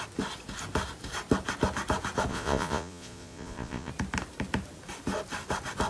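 Quick, faint scratching strokes of a makeup pencil on paper, shading lightly around the edges of an art-journal page, with a short pause about two and a half seconds in.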